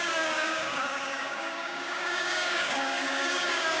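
IndyCar race cars' Honda V8 engines running at high revs as they pass the fence, several engine notes overlapping and shifting in pitch as cars go by.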